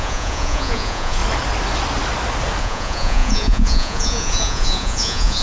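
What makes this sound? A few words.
bird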